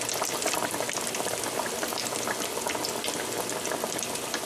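Egg-and-flour-coated fish cakes frying in hot vegetable oil in a stainless steel pan: a steady sizzle full of many small crackling pops.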